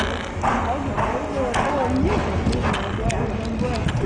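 Horse's hooves striking the arena footing in a steady rhythm, about two beats a second, with people's voices behind.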